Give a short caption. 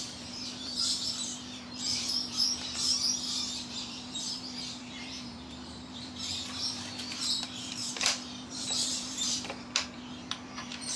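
Birds chirping over the steady hum of an air-conditioning unit, with scattered short clicks and knocks as the folded electric scooter's stem is handled and raised.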